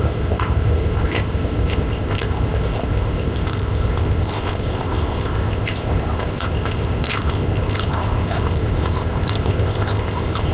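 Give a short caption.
Close-up mouth sounds of chewing a flaky Thai khanom pia pastry with salted egg yolk filling: soft wet smacks and scattered crisp clicks.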